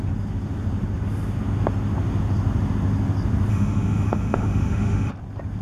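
Steady low outdoor hum with a noisy haze, broken by a few faint ticks and one sharp crack about five seconds in: a cricket bat striking the ball as the delivery is played.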